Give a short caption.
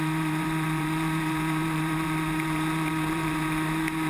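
Multiplex Cularis motor glider's electric motor and propeller running at a steady, even pitch, heard close up from a camera mounted on the plane.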